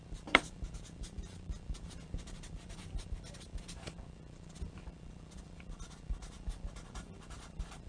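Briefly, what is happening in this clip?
Pen scratching on a paper note card while writing, with a few sharper knocks against the desk.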